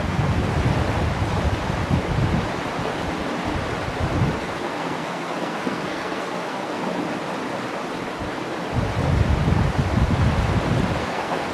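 Steady rushing of river water, with wind buffeting the microphone in low gusts that come and go.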